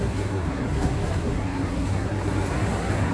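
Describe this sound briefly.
Steady rumble of road traffic.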